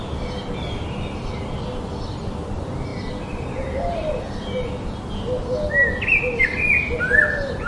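Small birds chirping: a series of short falling chirps, loudest about six seconds in, over a steady outdoor background hum.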